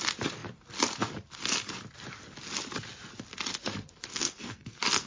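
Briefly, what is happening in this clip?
Bubbly, foam-filled slime squeezed and pulled by hand, giving a dense crackle of popping air bubbles.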